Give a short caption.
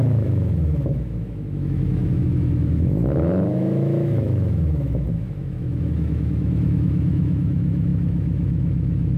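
Subaru BRZ's flat-four engine, breathing through catless unequal-length headers and a 2.75-inch downpipe into a resonated 3-inch single-exit catback, being revved from idle.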